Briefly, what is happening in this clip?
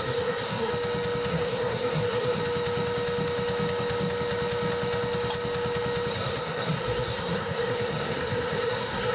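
Milling machine running steadily: a constant motor hum with a steady mid-pitched whine and a fast even pulsing underneath.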